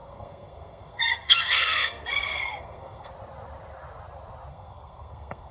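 Bantam rooster crowing once, about half a second in: a crow of about a second in three parts, the last part trailing down.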